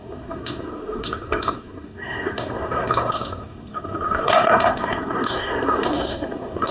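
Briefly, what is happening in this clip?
Glass marbles rolling down a wavy groove in a wooden board and clicking against one another.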